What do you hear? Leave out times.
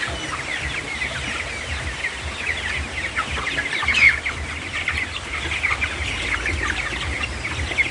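A large flock of broiler chickens in a shed, calling continuously in a dense chorus of short, overlapping peeps and clucks.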